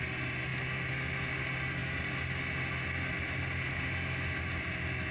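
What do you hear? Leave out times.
Small vehicle engine droning steadily at travelling speed.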